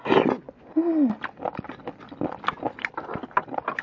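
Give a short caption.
Close-miked eating sounds.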